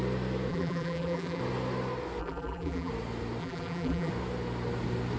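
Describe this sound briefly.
Shoshin self-propelled airblast sprayer running, its Mitsubishi three-cylinder diesel engine driving the machine and the rear blower fan, which whines steadily over the engine while blowing out mist.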